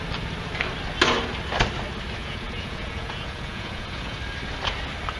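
Tractor engines idling, a steady low rumble, with two sharp knocks about half a second in.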